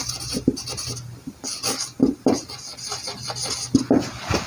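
Marker writing on a whiteboard: faint scratchy strokes in short runs, with a few sharp ticks of the tip against the board.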